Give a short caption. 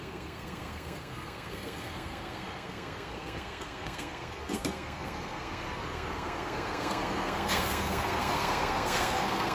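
A city bus passes close by.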